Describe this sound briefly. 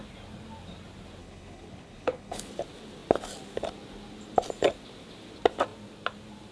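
A utensil knocking and scraping against a mixing bowl as batter is stirred by hand.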